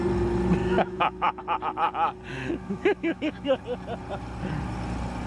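Outboard motor of a Sun Tracker pontoon boat running steadily under throttle. From about one to four seconds in, a person laughs in quick repeated bursts over it.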